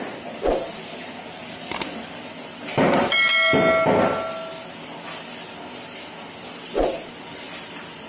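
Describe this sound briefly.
Household clatter from kitchen cleaning.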